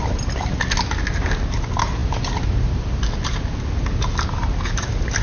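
A dog crunching and chewing a hard-candy lollipop: sharp, irregular cracks and crunches as the candy breaks between its teeth.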